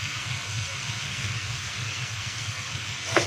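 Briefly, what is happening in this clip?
Green chilies and garlic sizzling steadily in hot oil in a wok.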